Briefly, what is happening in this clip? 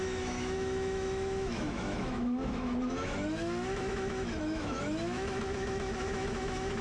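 Nissan S15 drift car's 2JZ straight-six at high revs under full power.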